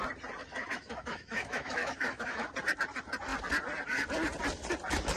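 White domestic ducks quacking, many short calls overlapping one another throughout.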